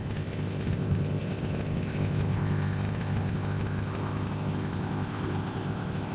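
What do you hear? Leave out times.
Engine of a small wooden river ferry boat running steadily under way, a loud, even low hum.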